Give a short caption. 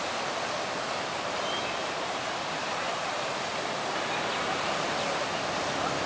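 Steady rushing of the Bagmati River in flood, swollen and fast-flowing after heavy rainfall.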